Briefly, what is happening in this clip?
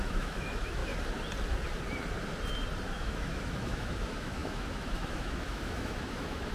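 Steady rushing of a mountain river: an even, wide noise with a heavy low rumble underneath.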